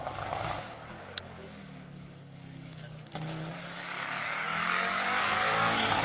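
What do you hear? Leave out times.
Rally car engines driven hard, one car after another. First a Citroën DS3 rally car accelerates, its engine note climbing and dropping back at each gear change.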